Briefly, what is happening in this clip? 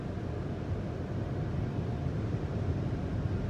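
Car wash dryer blowers running, heard from inside the car's cabin as it passes beneath them.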